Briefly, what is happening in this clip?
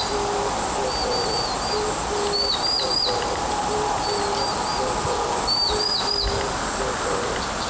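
Birds calling.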